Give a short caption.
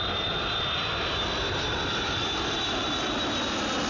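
Boeing 787-8 Dreamliner's GEnx jet engines on final approach, passing low overhead. A high whine fades as the jet nears.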